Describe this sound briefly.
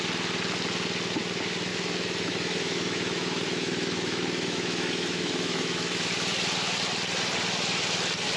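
Small engine-driven water pump running steadily, with water gushing and splashing through the sluice's PVC spray bar and hopper as material is rinsed out of a bucket.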